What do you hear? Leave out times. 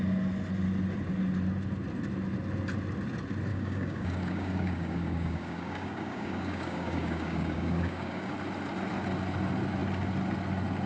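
Rice combine harvester running steadily as it cuts and threshes rice, a continuous low engine drone.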